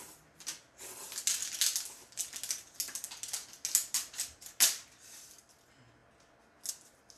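Ramen noodles being slurped and eaten with chopsticks: a quick run of short hissing slurps and small clicks, with one sharp click about four and a half seconds in.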